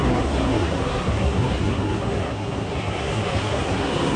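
Sea waves washing against a breakwater, with wind buffeting the microphone as a steady low rumble.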